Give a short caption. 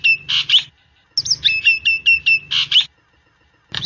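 Javan myna singing: fast runs of repeated chipping notes, with a long middle stretch of dense, varied, scratchy chatter.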